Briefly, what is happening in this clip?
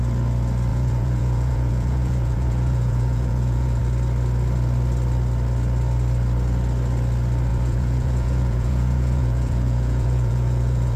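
Boat engine running steadily at a constant speed, a low even drone.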